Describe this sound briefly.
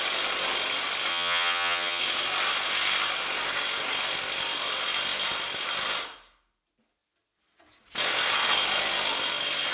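Magnum air-powered planishing hammer running on a sheet-steel repair panel.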